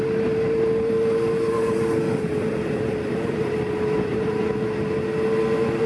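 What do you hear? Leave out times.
Several Honda CB400Four motorcycles running together at cruising speed, their air-cooled inline-four engines on short aftermarket mufflers, with road and wind noise. The engine notes drift up and down.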